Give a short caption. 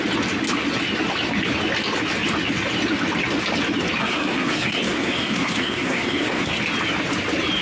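Rain falling steadily into a puddle, drops splashing on the water surface.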